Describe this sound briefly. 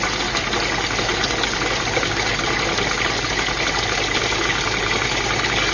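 Water rushing steadily out of a Tempest koi pond filter being flushed clean with its bypass valve open.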